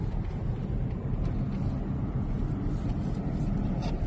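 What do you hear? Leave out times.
Road noise inside a moving car's cabin: a steady low rumble of tyres and engine.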